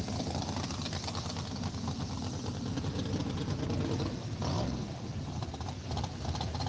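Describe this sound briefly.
Fox-body Ford Mustang drag car's engine running at idle, steady and loud.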